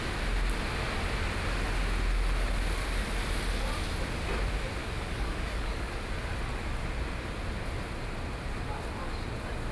Yangmei - rainy day
Standing on the roadside, In front of the beverage shop, Traffic Noise, Sony PCM D50 + Soundman OKM II
Dàchéng Road, 楊梅鎮 Taoyuan County, Taiwan